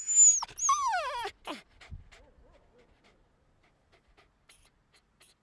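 Puppy whimpering: a high, thin squeal, then a whine that slides down in pitch about half a second in, followed by a few faint ticks and snuffles.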